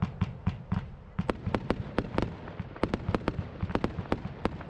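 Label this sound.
fireworks cake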